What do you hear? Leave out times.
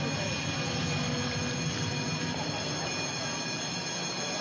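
Ice rink game sound during youth hockey play: skate blades scraping and carving on the ice.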